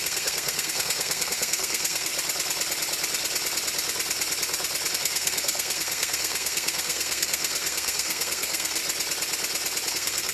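Stuart triple expansion model steam engine running steadily on compressed air: a rapid, even chuff of exhaust beats over a constant hiss. It is run in and running smoothly.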